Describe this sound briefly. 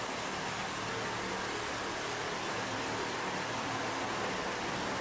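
Pontoon boat under way: steady rushing of water along the hull over the constant low hum of the boat's motor.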